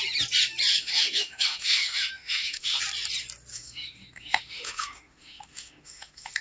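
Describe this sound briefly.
Birds chattering.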